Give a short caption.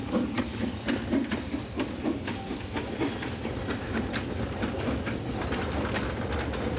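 Narrow-gauge train running, with a hiss and a rhythmic clatter.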